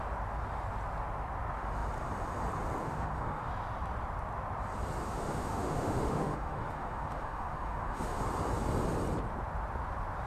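Breath blown through a metal blow tube into a small titanium wood stove to get freshly added wood burning: three long puffs of rushing air, about one and a half, four and a half and seven and a half seconds in, over a steady hiss.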